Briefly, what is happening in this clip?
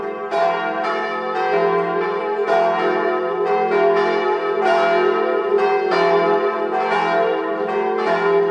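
Church bells pealing.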